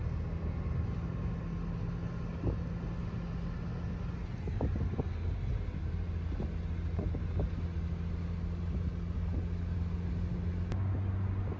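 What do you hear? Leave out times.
Taxi on the move, heard from inside the cabin: a steady low engine hum over road and tyre noise, the engine note stepping up and down a few times as the car changes speed.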